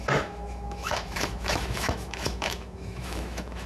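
Tarot cards being shuffled and handled, with one sharp snap a moment in, the loudest sound, then a quick run of smaller card snaps and a softer rustle near the end.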